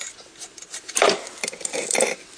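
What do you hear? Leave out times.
Short, sharp metallic clinks and scrapes of hand tools on an antique clothes iron being taken apart: a ratchet wrench and pliers working its nuts and studs, and loose metal parts knocking together. They come in bursts with short pauses between them.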